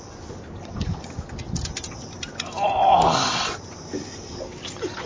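Water splashing and sloshing against the side of a boat, with scattered short knocks and a louder splashy rush lasting about a second, about two and a half seconds in.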